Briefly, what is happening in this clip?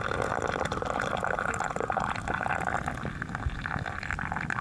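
A thin stream of water poured from a kettle into an enamel mug.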